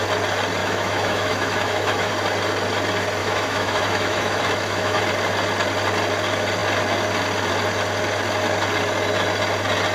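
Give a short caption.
Milling machine running steadily, its spindle turning a drill bit that bores the bolt-hole pattern in a solid aluminium block.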